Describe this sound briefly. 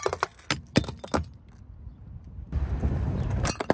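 A painted ceramic mask cracking and shattering under a car tyre: a quick run of sharp cracks.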